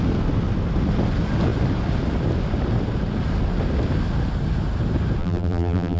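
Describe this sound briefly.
Steady wind buffeting the microphone of a camera on a moving car, a deep rushing noise with road rumble beneath it.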